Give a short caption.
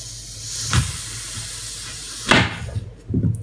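A heated kitchen knife hisses and sizzles as it slices through an apple.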